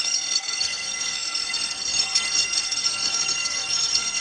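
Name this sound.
alarm clock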